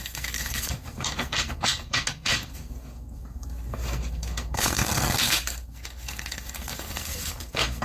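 A deck of tarot cards being shuffled by hand: runs of quick sharp clicks as the cards are snapped and tapped, with a longer rustling shuffle about four and a half seconds in.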